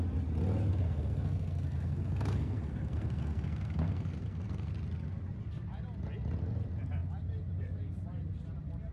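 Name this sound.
motorcycle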